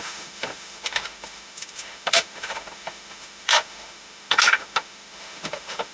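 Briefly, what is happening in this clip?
A power drill runs briefly.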